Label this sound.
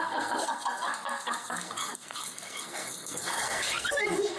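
dog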